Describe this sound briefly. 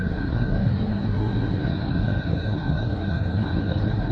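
Sonified Voyager 2 space data presented as the sound of Neptune: a steady rumbling drone under a hiss, with two steady high tones on top, slowly growing louder.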